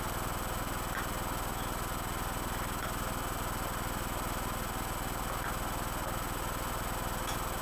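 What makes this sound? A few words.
pipe smoking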